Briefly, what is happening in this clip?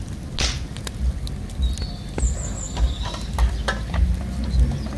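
Chickens clucking.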